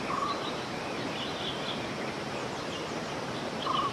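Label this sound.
bird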